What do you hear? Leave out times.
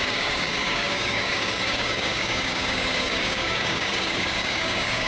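Band sawmill running and sawing through a teak log: a steady high whine over a constant machine noise.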